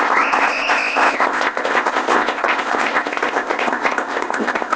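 Audience applauding, with a short wavering whistle about half a second in; the clapping thins out near the end.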